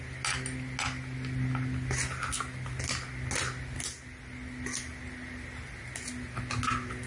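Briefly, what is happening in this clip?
Scattered clicks, knocks and rattles of a pole saw's chain, guide bar and plastic side cover being handled and fitted together by hand.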